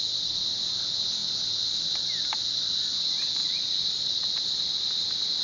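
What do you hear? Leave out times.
A steady, high-pitched chorus of insects.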